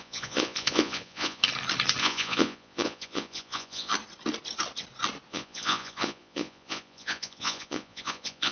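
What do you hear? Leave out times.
Hard clear ice being crunched between the teeth.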